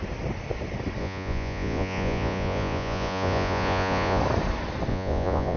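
Small sea waves breaking and washing up a sand and shingle beach, the surf swelling louder about halfway through, with wind buffeting the microphone.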